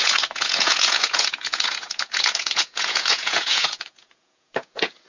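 Clear plastic zip-lock bag crinkling as it is handled and opened and plastic blaster barrels are pulled out of it. The crinkling stops about four seconds in, followed by two light taps as a barrel is set down on the table.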